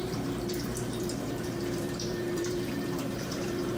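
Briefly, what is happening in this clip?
Water dripping and trickling steadily down a terrarium's rock-wall waterfall, many small irregular drips over a steady hum.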